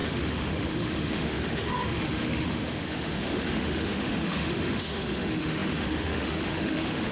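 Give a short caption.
Freight train of covered hopper cars rolling past close by.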